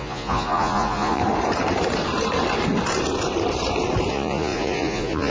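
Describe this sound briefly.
Snow shovel scraping over packed snow while plastic pallets are moved, with a few sharp knocks.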